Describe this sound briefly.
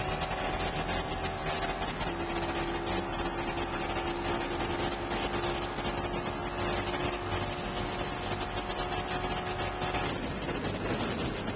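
Ducati 916 (955) L-twin engine running steadily at high revs at motorway speed, its note holding with small shifts in pitch under heavy wind rush on the microphone.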